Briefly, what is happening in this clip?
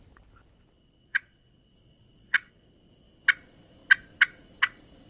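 Hen turkey clucks and yelps made on a hunter's turkey call: two single sharp notes.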